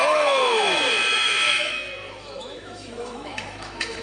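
Gym scoreboard buzzer sounding one steady tone that cuts off about two seconds in, with a person's shout rising and falling over its first second.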